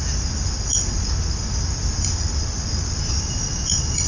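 Four single computer mouse clicks, the last two close together, over a steady high-pitched hiss.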